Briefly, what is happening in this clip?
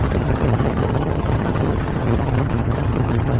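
Zenith CH701 light aircraft's engine and propeller running steadily in flight, heard from inside the cockpit as a constant low drone.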